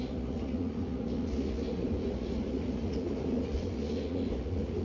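Tram running along the track, heard from inside the passenger car: a steady rumble of the wheels and running gear with a constant low hum.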